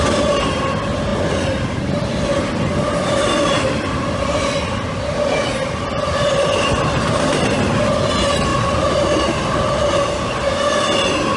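Norfolk Southern double-stack intermodal freight train rolling past, its wagons rumbling and clattering along the rails. A steady metallic squeal from the wheels runs underneath.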